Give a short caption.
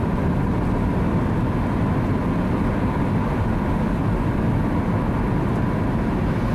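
Opel Astra Coupe driving at a steady speed, heard from inside the cabin as a constant rumble of road and engine noise.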